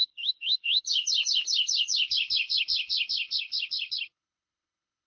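Coleiro seedeater singing: a few rising whistled notes, then a fast, even run of repeated notes that stops abruptly.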